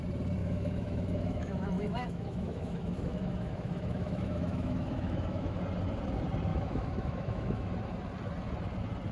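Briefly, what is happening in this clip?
Golf cart being driven: a steady low motor hum and rumble with tyre and wind noise.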